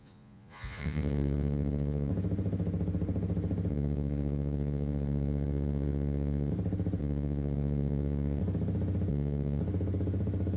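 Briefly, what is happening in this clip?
Yamaha XSR155's single-cylinder engine through an SC Project slip-on exhaust run open, with no dB killer fitted.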